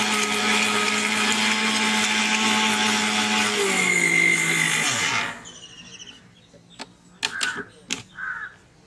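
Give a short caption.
Electric mixer-grinder dry-grinding biscuits to powder in its steel jar.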